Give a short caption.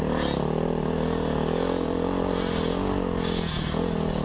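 Off-road motorcycle engine running under throttle, its pitch rising and falling continuously as the rider works the throttle.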